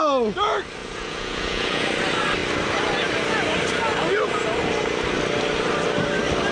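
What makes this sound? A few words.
air blower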